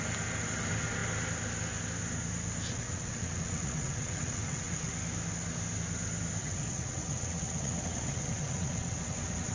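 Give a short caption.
A steady low engine hum, like a vehicle idling, with a constant high hiss over it.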